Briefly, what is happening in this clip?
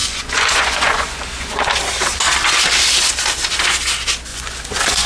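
Paper rustling as the pages of a legal pad are turned over to a fresh sheet, in several irregular bursts with a few sharp taps.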